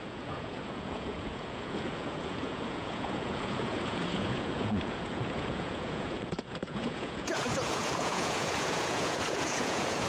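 Shallow stream water splashing and churning, with sharper, louder splashes in the last few seconds.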